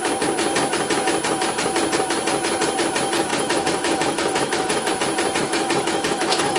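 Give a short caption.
CNY E900 computerized embroidery machine stitching at a steady fast needle rhythm.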